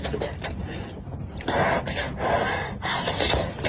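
A woman huffing out several sharp, breathy exhales through her open mouth, with most of them in the second half, to cool her mouth from a hot, chili-spicy bite.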